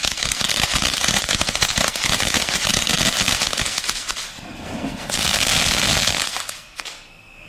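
Black Cat 'Packin' Purple' firework fountain spraying sparks with dense, rapid crackling. About four and a half seconds in it turns to a loud steady hiss, which dies away about six and a half seconds in with a couple of last sharp pops as the fountain burns out.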